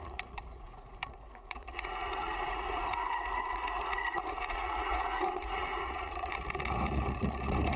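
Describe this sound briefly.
Mountain bike rolling down a dry dirt singletrack: tyre and bike rattle mixed with wind buffeting the point-of-view camera's microphone.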